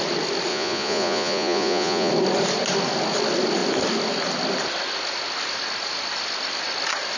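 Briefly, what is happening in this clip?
Insects droning.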